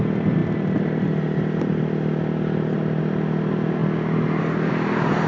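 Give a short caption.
Small motorbike engine running steadily under way, a constant drone.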